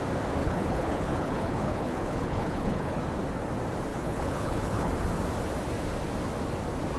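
Steady, even hiss and rumble with no distinct events in it, the noise floor of an old film transfer rather than any sound from the scene.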